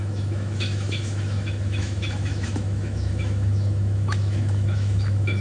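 Baby monkey sucking milk from a small feeding bottle: quick, irregular wet clicks a few times a second, with a couple of sharper clicks later on, over a steady low hum.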